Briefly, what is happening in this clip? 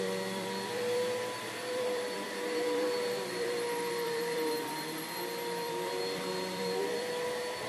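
Bissell 6583 vacuum cleaner running steadily as it is pushed over carpet, its motor giving a constant whine that wavers slightly in pitch.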